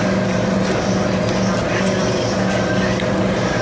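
Steady low background hum, with a couple of very faint ticks.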